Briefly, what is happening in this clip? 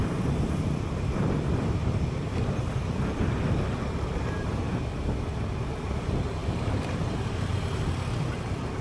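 Honda Beat scooter's small single-cylinder engine running as it moves through traffic, with road and wind noise and other motorcycles, cars and a truck close by. The noise is steady.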